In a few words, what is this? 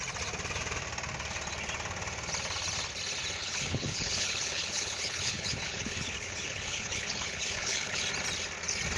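tractor engine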